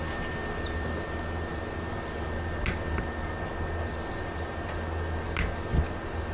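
A few short, sharp knocks or clicks, about three seconds apart, over a steady low hum. The last knock is followed by a duller thump.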